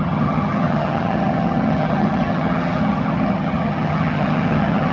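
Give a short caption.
John Deere 9900 self-propelled forage harvester with its 956 hp engine running under load while chopping hay, a loud steady machine drone.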